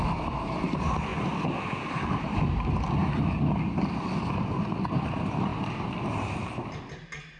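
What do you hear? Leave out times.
Ice hockey play close to the net: a steady din of skates on the ice and rink noise.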